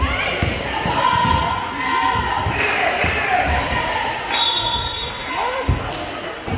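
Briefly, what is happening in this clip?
Basketball being dribbled on a hardwood gym floor, its bounces echoing in a large hall, amid players' and spectators' voices calling out.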